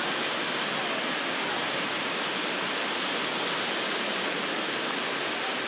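River water rushing steadily, an even unbroken hiss.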